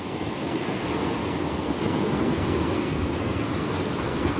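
Steady rumbling wash of water: small waves surging and breaking white against a concrete boat ramp beside a wooden pier.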